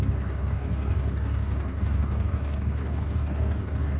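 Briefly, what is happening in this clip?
Cessna 170B's six-cylinder Continental piston engine and propeller running at low ground power, heard from inside the cabin.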